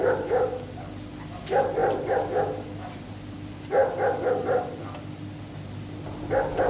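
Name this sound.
breathing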